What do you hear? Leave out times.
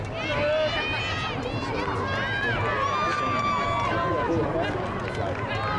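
Several high-pitched voices shouting and cheering in overlapping calls.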